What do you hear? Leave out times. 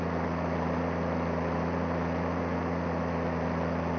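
New Holland T7030 tractor's six-cylinder diesel running steadily under load while pulling a plough, heard close beside its exhaust stack.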